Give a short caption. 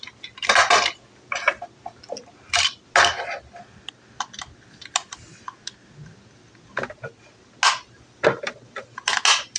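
Irregular plastic clicks, taps and knocks of a toy train's body shell and wheeled chassis being handled and set down on a desk, with a few louder knocks scattered through.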